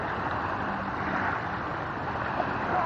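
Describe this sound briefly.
Gulls calling: a few short cries.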